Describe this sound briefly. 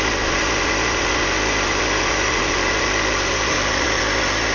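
John Deere 1025R compact tractor's three-cylinder diesel engine running steadily while it works its loader boom.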